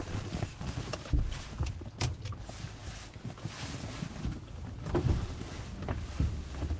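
Small handling sounds inside a parked small van: a backpack and jacket rustling, with a few sharp clicks and knocks spread out, as the driver's door is opened to get out.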